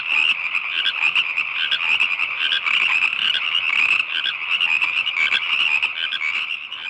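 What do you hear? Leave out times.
Frogs calling.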